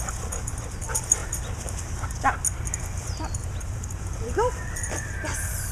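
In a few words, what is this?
dog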